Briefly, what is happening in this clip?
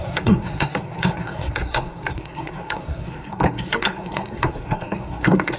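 Irregular small metallic clicks and ticks of a 4 mm Allen key being worked at an angle through an access hole in a car door's edge, turning out the Allen bolt that holds the door handle's end piece.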